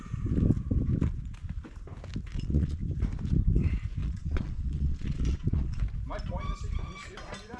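Indistinct talking among people, with rustling and frequent short knocks and thumps close to the microphone.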